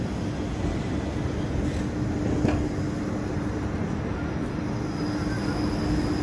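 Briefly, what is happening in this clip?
TTC Bombardier Flexity Outlook streetcar passing close by, with a steady hum and a high whine.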